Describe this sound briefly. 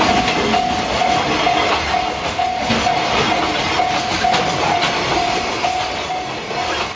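Freight train of container wagons rolling past with clickety-clack of wheels over the rail joints.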